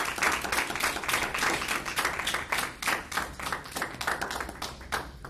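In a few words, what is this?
applause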